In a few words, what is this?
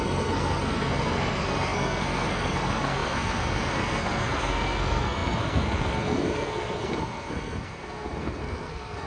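tractor engine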